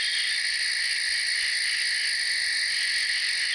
Soundscapes > Nature
Night Insects in September - Midwest US (loop)
Night chorus recorded after midnight in rural northern Indiana. Crickets, katydids, and (I think some) cicadas can be heard. Recorded with a Tascam Portacapture X6 using internal mics. Some EQ'ing applied, loops seamlessly.
crickets, ambient, ambiance, summer, chorus, bugs, nature, indiana, insects, cicada, ambience, midwest, field-recording, rural, x6, portacapture, pond, night, seamless, tascam, cricket, forest, woods, katydid